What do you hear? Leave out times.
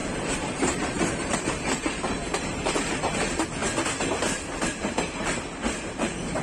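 Passenger train running along the line, wheels clattering over rail joints over a steady rumble.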